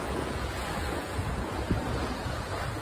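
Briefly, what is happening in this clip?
Small waves breaking and washing up a sand-and-pebble beach, with wind buffeting the microphone in a steady low rumble.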